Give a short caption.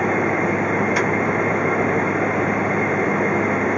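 Cabin noise of a KLM Boeing 777-200 taxiing, its GE90 turbofan engines running at taxi power. It is a steady rushing hum with a constant high whine, heard from inside the cabin.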